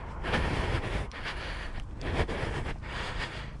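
Wind rushing over the microphone with the low rumble of a motorcycle moving along the road, steady with small swells in level.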